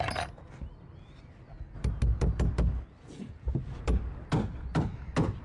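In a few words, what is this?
hammer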